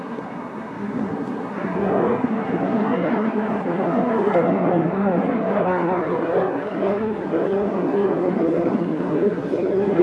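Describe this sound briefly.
Loud, continuous jet noise of a Sukhoi Su-35 fighter's twin turbofan engines as it flies its display manoeuvres.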